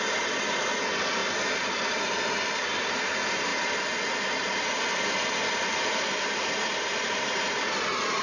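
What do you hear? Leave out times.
Bullfinch Autotorch propane gas torch burning with a steady, loud hiss, its flame heating a steel joint for brazing with silver solder.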